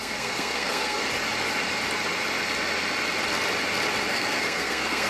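Ninja countertop blender running at full speed, its motor and blades pureeing pineapple chunks, cucumber slices and hot water into a smooth juice; the noise builds up over about the first second, then holds steady.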